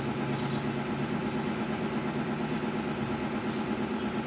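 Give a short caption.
A steady motor hum with several constant tones that does not change.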